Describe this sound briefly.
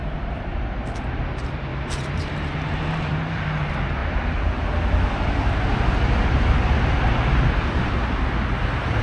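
Road traffic on a city avenue.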